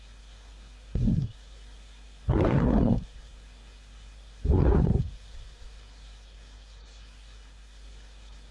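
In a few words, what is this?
microphone rustle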